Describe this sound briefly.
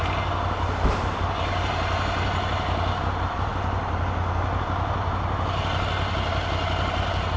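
Motorcycle engine idling steadily.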